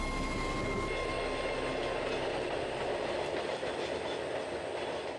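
Rokumon train, a refurbished Series 115 electric multiple unit, passing close by: steady rumble of wheels on the rails that slowly fades as it draws away, cut off just before the end.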